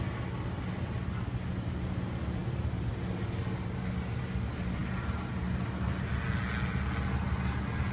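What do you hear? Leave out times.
Boat engines running on the river.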